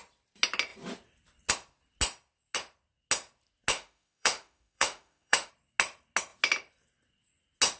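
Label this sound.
hammer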